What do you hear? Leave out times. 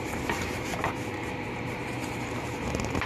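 Halogen air fryer's convection fan running with a steady hum and a faint constant tone while it cooks.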